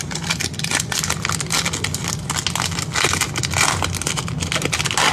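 Foil wrapper of a Donruss Optic trading-card pack being torn open and crinkled in the hands: a run of crackles, with a few louder rips about three, four and five seconds in.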